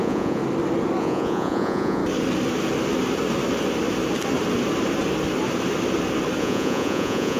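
JCB 3DX backhoe loader's diesel engine running steadily under load while the backhoe arm works the bucket through soil and bamboo roots.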